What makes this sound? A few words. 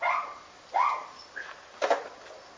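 dog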